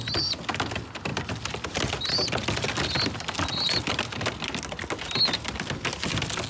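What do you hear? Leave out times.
A flock of racing pigeons pecking feed off the loft's landing board: a rapid, irregular tapping of many beaks, with a few short high chirps now and then.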